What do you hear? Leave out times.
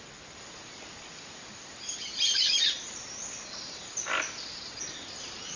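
A flock of toco toucans calling.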